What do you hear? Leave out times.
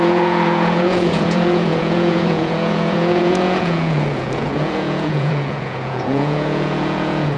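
Folk-race car's engine heard from inside the cabin, under load and revving, its pitch dropping and climbing again several times as the driver lifts, shifts and accelerates.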